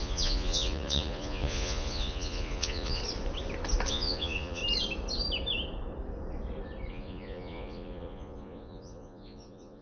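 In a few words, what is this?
birds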